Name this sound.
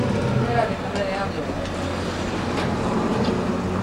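voices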